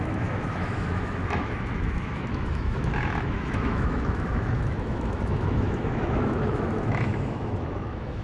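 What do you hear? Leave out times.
A censor bleep.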